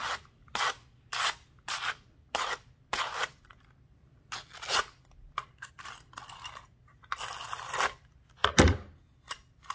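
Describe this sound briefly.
Two wire-bristled pet slicker brushes drawn against each other to card Samoyed fur into roving.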